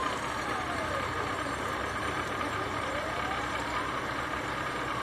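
CNC milling machine cutting a metal plate under flood coolant: steady spindle and cutting noise. Over it, the axis motors whine, the pitch falling in the first second and a half and rising again about three seconds in as the table traces a curve.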